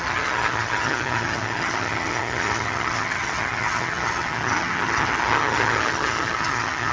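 Single-disc rotary floor polisher running steadily: a constant low motor hum under the even whir of its pad buffing a marble floor, at the stage where the marble is already coming up shiny.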